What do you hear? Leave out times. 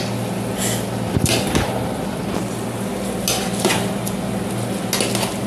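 Metal utensil clinking and scraping against a large aluminium pot as noodles and vegetables are tossed and mixed.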